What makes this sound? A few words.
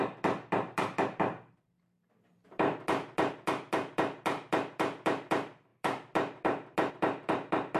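knockdown punch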